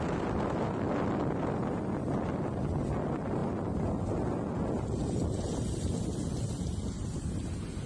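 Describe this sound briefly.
Wind rushing over the microphone while riding a motorcycle.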